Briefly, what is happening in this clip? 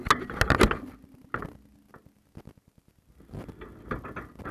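Dishwasher wash water from the spray arm striking and splashing over a camera's waterproof case: two bursts of rapid knocking and clatter.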